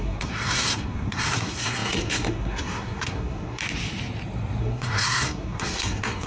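Tarot cards being handled: a few faint, soft swishes of a card sliding off the spread deck and onto the table, with scattered light clicks.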